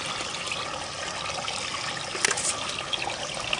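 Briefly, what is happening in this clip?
Shallow muddy water splashing and trickling as hands work through a wet mesh net to pick out the catch, with scattered small clicks and knocks.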